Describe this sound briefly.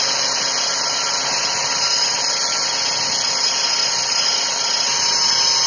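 Angle grinder running steadily.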